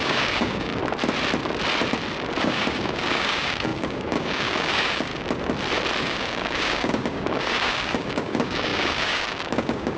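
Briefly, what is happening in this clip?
Fireworks going off.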